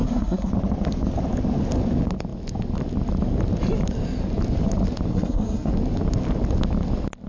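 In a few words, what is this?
wind noise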